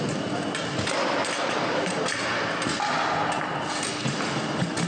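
Table football game in play: the hard ball cracking against the players' figures and the table walls, with rods knocking, in quick irregular clacks over a steady background hum.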